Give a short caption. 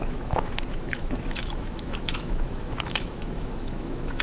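Close-miked eating: a person biting and chewing soft braised eggs, with a steady run of short wet mouth clicks.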